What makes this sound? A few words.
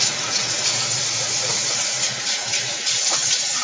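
water tap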